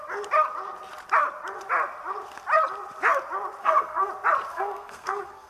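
Squirrel hounds barking treed: steady, repeated barks, about two a second, the sign that the dogs have a squirrel, or its den, located in a tree.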